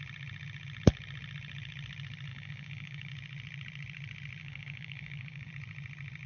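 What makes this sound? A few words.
Stirling engine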